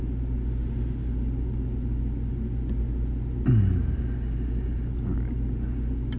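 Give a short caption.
A steady low hum runs throughout.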